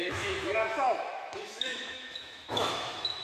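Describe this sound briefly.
A basketball dribbled on a court.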